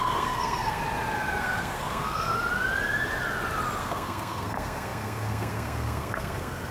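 Police siren wailing, its pitch rising and falling in slow sweeps of about three and a half seconds, fading out a little past the middle. A few faint clicks follow near the end.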